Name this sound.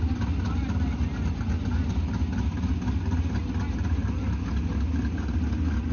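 race car engine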